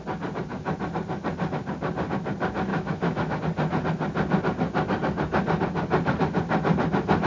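Small industrial steam tank locomotive hauling loaded wagons, its exhaust chuffing in rapid, even beats and growing louder as it draws nearer.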